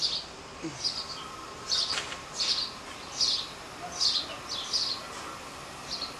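A bird chirping over and over, short high calls about once every second or less, over a steady low background rumble with a faint steady tone.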